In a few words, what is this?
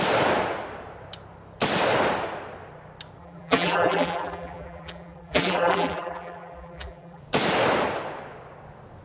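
rifle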